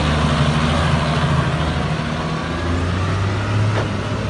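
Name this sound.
tractor engine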